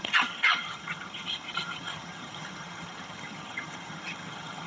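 Two sharp, high puppy yips about a third of a second apart near the start, then only faint small sounds.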